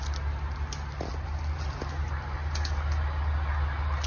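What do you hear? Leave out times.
A vehicle passing by.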